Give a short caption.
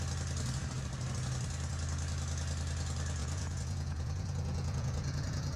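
Polaris Scrambler 850 ATV's twin-cylinder engine idling steadily.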